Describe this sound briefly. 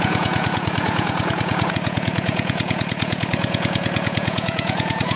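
Irrigation pump engine chugging with a fast, even beat while water gushes from the pump's discharge pipe into the channel.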